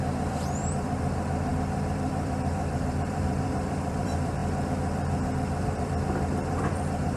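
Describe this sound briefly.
Laurini Muletrax 2500 crawler carrier's diesel engine running steadily while its hydraulic crane boom is raised and extended.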